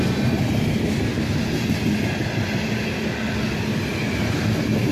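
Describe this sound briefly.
Freight train of steel gondola cars rolling steadily past, the wheels rumbling and clacking on the rails.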